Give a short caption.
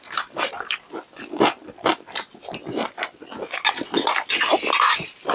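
Close-up eating sounds: wet chewing with small crunches and clicks of food in the mouth.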